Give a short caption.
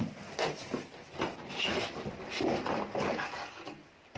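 Vacuum cleaner parts and packaging being handled while unboxing: irregular cardboard and plastic rustling with scattered sharp knocks and clatters.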